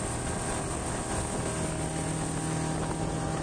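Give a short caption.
Motorboat engine running steadily at speed.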